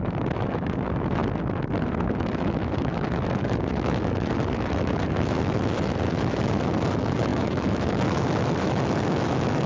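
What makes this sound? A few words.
wind noise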